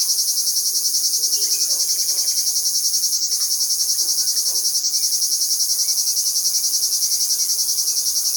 Soundscapes > Nature
Cicadas - Cigales - South of France 2
Cicadas recorded in South of France, near Montpellier